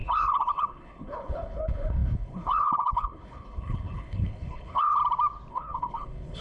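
Green pigeons calling: a short whistled phrase of falling notes, repeated every second or two, over wind rumbling on the microphone. One sharp snap near the end.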